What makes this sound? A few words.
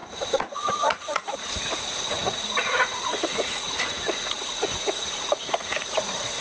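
tool strikes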